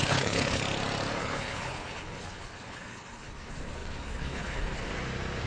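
Motor scooter engine pulling away and fading as the scooter rides off into the distance, with uneven engine noise picking up again about three and a half seconds in.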